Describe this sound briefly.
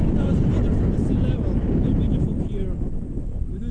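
Wind buffeting the microphone, a steady low noise with no let-up, typical of a camera carried in the open air on a paragliding tandem flight; short bits of speech come through over it.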